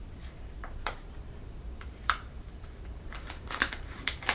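Scissors snipping through a plastic blind-bag wrapper: faint, scattered small clicks, a few at first and then coming closer together in the last second and a half.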